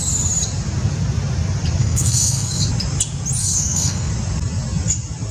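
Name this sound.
monkey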